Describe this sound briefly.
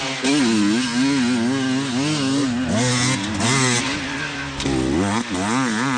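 Enduro dirt bike engine revving hard under load.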